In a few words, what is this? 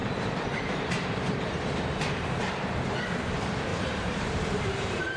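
subway train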